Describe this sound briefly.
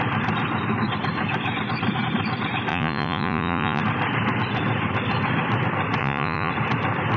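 Steady, heavy engine and running drone of a military vehicle heard from inside its troop compartment, with a few faint light clicks over it.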